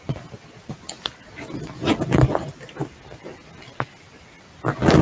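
A person taking a drink from a cup: a few soft clicks, then sipping and swallowing sounds in two short clusters, about two seconds in and again near the end, with one sharp little knock between them.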